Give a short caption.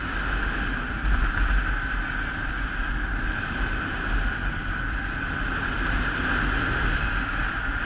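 Wind rushing over an action camera's microphone in paraglider flight: a steady low buffeting with a hissing rush and a faint whistle that wavers in pitch.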